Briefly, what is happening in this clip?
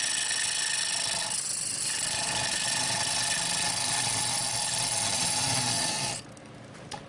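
Rotary tool with a small cutoff wheel cutting through the steel trigger guard of an AK receiver.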